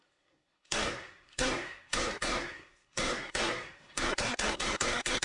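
A pistol fired again and again: about six separate loud bangs, then a fast string of about nine, each with a metallic ring.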